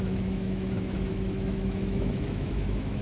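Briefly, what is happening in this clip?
Minivan's engine running and road noise heard from inside the cabin.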